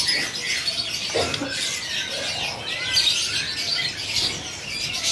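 Many caged songbirds chirping and twittering at once, a dense overlapping chorus of short high calls.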